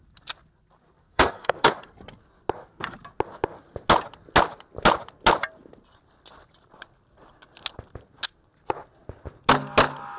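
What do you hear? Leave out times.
Kahr CM9 9mm compact pistol fired in quick pairs and short strings of shots.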